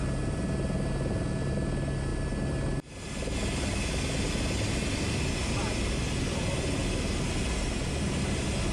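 Airbus H125 single-turbine helicopter heard from inside the cockpit during a low approach to a snow landing, its turbine and rotors running with a loud, steady drone and a thin high whine. The sound cuts off abruptly about three seconds in and comes straight back at the same level.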